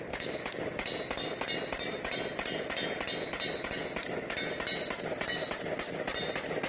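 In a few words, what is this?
rifle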